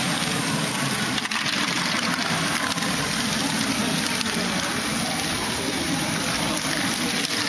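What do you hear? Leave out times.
Steady, dense rattling of a LEGO Technic Great Ball Contraption at work: many small plastic balls rolling and dropping through the modules while the motor-driven lifts and chain conveyors run.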